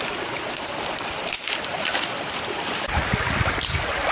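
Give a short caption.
Shallow stream trickling over rocks, with frequent sharp clicks and knocks of stones and dry sticks being handled on a gravel bank.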